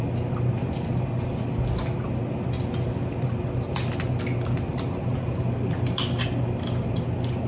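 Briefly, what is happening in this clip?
Cooked shellfish being cracked and peeled by hand, with scattered sharp snaps of shell, wet squishing and chewing.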